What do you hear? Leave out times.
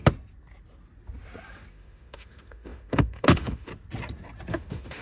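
Sharp clacks and knocks of tools, bolts and plastic trim pieces being handled during dashboard disassembly.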